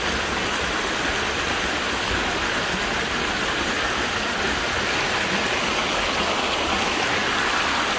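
Shallow rocky mountain stream flowing over boulders in small cascades, a steady, even wash of running water.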